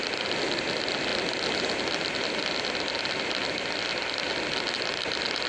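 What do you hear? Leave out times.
Buell 1125R's V-twin engine running at road speed under heavy wind rush over the camera microphone, a steady dense roar with no gear changes or sharp revving.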